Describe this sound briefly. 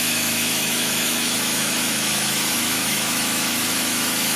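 Hydraulic power unit for a rescue cutter running with a steady, unchanging motor drone.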